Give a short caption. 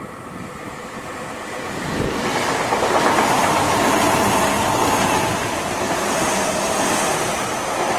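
Two electric commuter trains, a Tokyu 5050 series and a Tokyo Metro 10000 series, running past close on both sides.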